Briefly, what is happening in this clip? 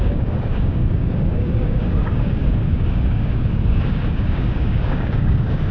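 Strong wind buffeting the action camera's microphone over the steady rush and hiss of water spraying off the hulls of a Tornado catamaran sailing fast, at around 30 km/h.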